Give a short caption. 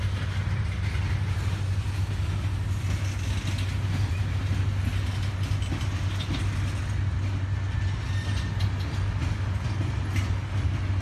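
Slow-moving freight train passing close by: the steady low rumble of CSX EMD diesel locomotives' prime movers, with scattered clicks and a few brief squeaks from the wheels of the covered hoppers and tank car rolling past.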